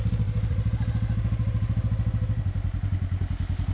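Polaris side-by-side UTV engine idling steadily, with a fast, even low pulse.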